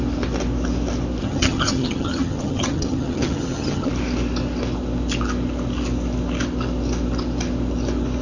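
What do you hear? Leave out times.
A person chewing and biting into homemade pepperoni and vegetable pizza.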